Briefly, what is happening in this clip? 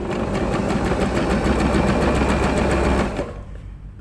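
Electric sewing machine stitching a zip through fabric and lining layers in two runs of rapid, even needle strokes.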